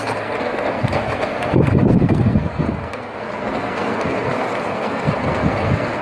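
O gauge model freight wagons rolling along the track, a steady rumbling clatter of wheels on rail. There is a louder rough burst about one and a half seconds in.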